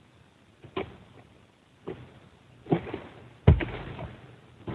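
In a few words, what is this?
harvesting sickle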